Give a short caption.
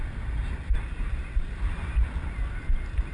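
Wind and water noise on a boat drifting at sea, with irregular low thumps of wind buffeting and waves knocking at the hull.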